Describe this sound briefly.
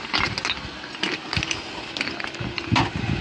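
Scattered light clicks and clinks of a metal bowl and glass tea cups being handled and set down on a tray.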